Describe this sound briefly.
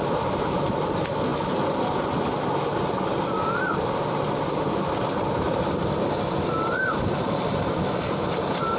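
Steady outdoor background noise.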